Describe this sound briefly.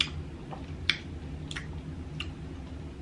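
A person chewing seafood-boil shrimp and smacking her lips.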